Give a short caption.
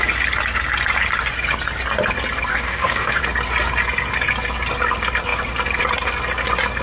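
Chicken pieces sizzling in shallow canola oil in a frying pan: a steady hiss full of small crackles and pops. The oil is only moderately hot, since the chicken went in before the oil had heated.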